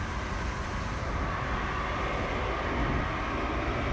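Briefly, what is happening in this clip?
Siemens ALC-42 and GE P42DC diesel locomotives moving slowly past at close range: a steady heavy diesel rumble with wheel-on-rail noise.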